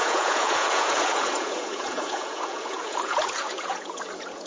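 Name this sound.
water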